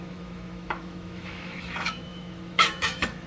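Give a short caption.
Panettone dough being shaped into balls by hand on a kitchen work surface: a few scattered light taps and knocks.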